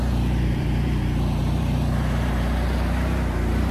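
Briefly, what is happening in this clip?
Bandit stump grinder's engine running steadily at high throttle while the machine drives itself across the ground.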